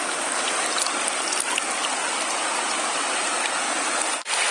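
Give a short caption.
River water rushing steadily over rocks in a shallow rapid, broken by a few brief dropouts.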